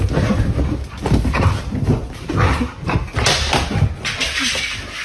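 Two dogs play-fighting on a wooden floor: irregular scuffling and thumping of paws and bodies, with dog vocal noises and one sharp knock about three and a half seconds in.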